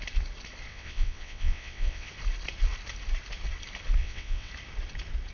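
A runner's footsteps on a wet, muddy grass trail, heard as dull thuds about two or three a second, each stride jolting the body-worn camera.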